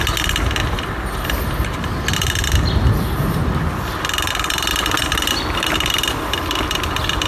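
Mountain bike's rear freehub ratcheting in three spells of rapid ticking as the rider coasts between pedal strokes, over a low rumble of tyres and wind.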